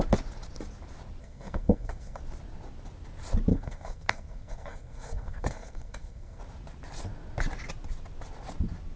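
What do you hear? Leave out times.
A stack of glossy photo art cards being handled and shuffled: faint, scattered paper rustles and light taps as the cards slide over one another.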